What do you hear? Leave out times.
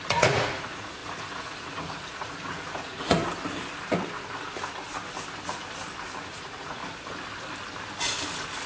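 Chicken wings deep-frying in a pot of oil, a steady sizzle, with metal scraping and clanking as pandan sticky rice is spooned from a metal strainer into an aluminium steamer tier.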